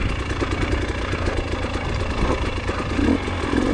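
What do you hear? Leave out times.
300 dirt bike engine being ridden, revving up and falling back over and over as the throttle is worked, heard from the rider's seat.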